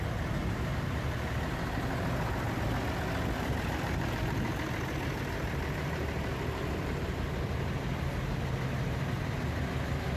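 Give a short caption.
Engines of several vintage farm tractors running slowly as they drive past one after another. There is a steady low engine note with no pauses.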